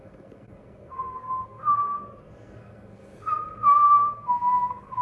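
A person whistling a short tune: a string of held notes that starts about a second in, with the pitch stepping up and then back down.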